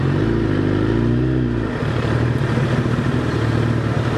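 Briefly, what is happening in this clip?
Suzuki Hayabusa inline-four engine running under the rider at town speed, its pitch rising and falling with the throttle, mixed with wind and road noise.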